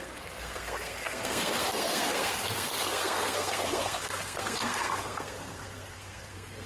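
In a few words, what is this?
waves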